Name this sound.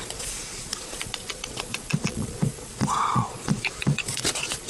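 scraping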